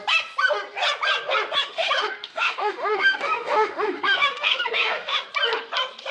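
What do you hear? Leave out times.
Dogs, a Doberman and a Staffordshire terrier, barking excitedly in rapid, closely packed barks with hardly a pause.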